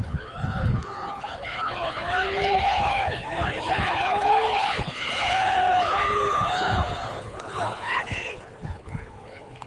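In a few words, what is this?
starting pistol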